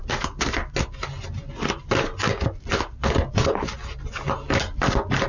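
A tarot deck being shuffled overhand, cards dropped and slapped from one hand into the other in quick, irregular clicks, several a second.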